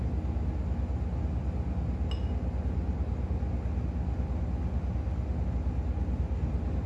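A steady low hum, with one light clink of a small glass container about two seconds in.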